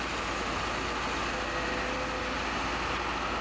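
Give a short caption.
Railway ballast regulator's diesel engine running as its rotating broom sweeps the ballast, a loud, steady, dense noise.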